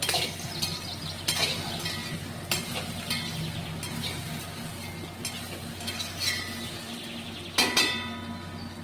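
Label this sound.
spoon and pot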